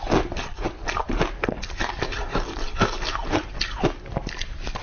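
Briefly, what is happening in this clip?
Close-miked chewing of big mouthfuls of crushed ice: a dense, irregular run of crunches and crackles, with a metal spoon scraping through the crushed ice in a plastic tub now and then.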